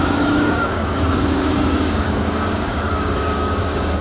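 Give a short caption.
Large Caterpillar wheel loader's diesel engine running hard under load as it raises a big bucket, a deep steady rumble.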